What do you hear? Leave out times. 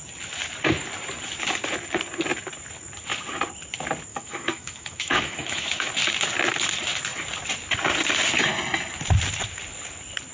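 Chisel blade on a long harvesting pole jabbed into the base of an oil palm's fronds and fruit bunch.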